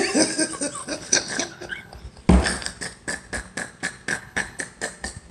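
A man laughing hysterically without words: short voiced chuckles, then a sudden gasping burst about two and a half seconds in and a rapid run of breathy wheezes, about five a second.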